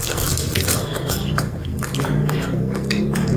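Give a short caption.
Mouth sounds of someone chewing food, with many quick wet clicks and smacks.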